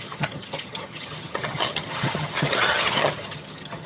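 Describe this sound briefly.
Scattered light clicks and taps of metal being handled, plate armour and a fork.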